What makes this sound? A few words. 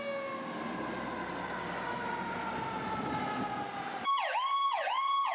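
fire truck siren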